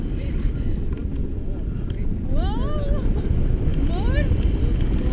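Wind buffeting the microphone of a camera on a selfie stick during a tandem paraglider flight, a steady rumble throughout. A voice gives two sharply rising calls, about two and a half and four and a half seconds in.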